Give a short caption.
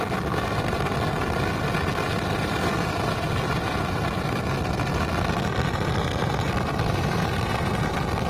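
A huge pile of firecracker strings, about 200,000 firecrackers, going off.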